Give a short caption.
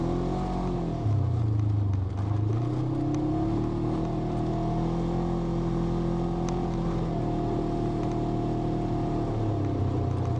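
ATV engine running continuously as the vehicle drives, its pitch rising and falling with the throttle.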